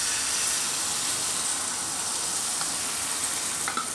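Runny egg-and-flour paratha batter sizzling steadily as it is poured onto a hot, oiled non-stick pan, with a light tap near the end.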